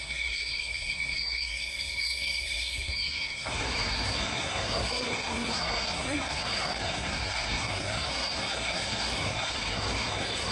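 Outdoor ambience of steady high-pitched insect drone, with a short chirp repeating at an even pace, over a low background rumble that gets louder about three seconds in.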